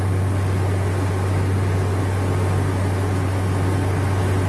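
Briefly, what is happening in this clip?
Truck-mounted water-well drilling rig running steadily while boring a borehole, its engine giving a loud, constant low drone.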